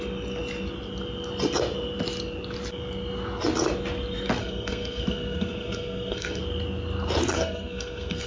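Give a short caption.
A hand squishes and mixes rice with mango pulp on a plastic plate. There are soft wet sounds and a few sharp clicks.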